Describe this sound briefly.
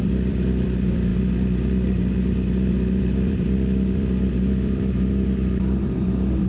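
Race car engines running steadily, with the sound changing abruptly a few times.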